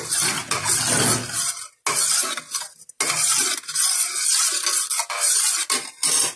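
Metal spoon stirring hibiscus juice in a stainless steel bowl, swishing the liquid and scraping against the steel, in several spells with short breaks, to dissolve the added country sugar, lemon and salt.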